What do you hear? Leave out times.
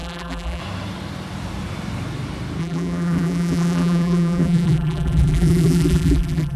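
Orion V diesel transit bus approaching and accelerating past.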